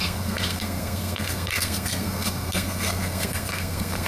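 Table knife cutting through a flour-tortilla quesadilla on a paper plate: irregular scrapes and short clicks as the blade saws through and knocks against the plate.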